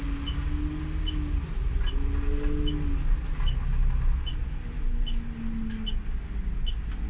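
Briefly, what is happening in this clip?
City bus running.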